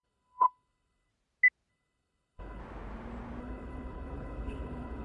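Film-leader countdown beeps: one short beep under a second in, then a single higher-pitched beep a second later. About a second after that, a steady low city traffic ambience starts suddenly and keeps going.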